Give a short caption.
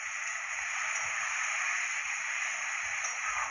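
Sliced onions and spice masala sizzling in hot oil in a steel kadai while being stirred with a metal spatula: a steady frying hiss.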